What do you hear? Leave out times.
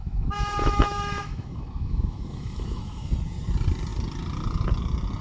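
Road rumble of a moving vehicle in traffic, with scattered knocks and rattles.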